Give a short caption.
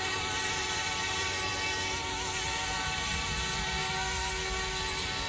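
Small electric RC helicopter (YuXiang F06 / Eachine E135) running: a steady whine of motor and rotors with its pitch wavering slightly as it comes down to land, still spinning after it settles on the grass.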